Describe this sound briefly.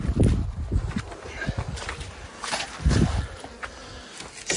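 Honeybees buzzing around an open hive, with bouts of low rumbling and a few sharp knocks.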